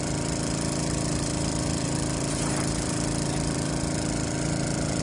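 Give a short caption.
A small engine running steadily at a constant speed, an even hum that does not change.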